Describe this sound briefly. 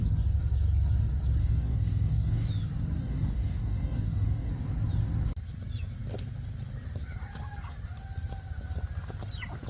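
Chickens calling over a low steady rumble, the sound shifting abruptly several times.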